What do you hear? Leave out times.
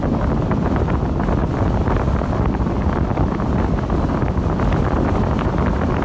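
Wind buffeting a phone microphone held out of the window of a moving car: a steady, heavy rushing.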